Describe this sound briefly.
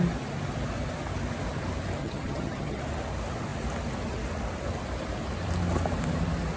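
River water rushing steadily over rocks.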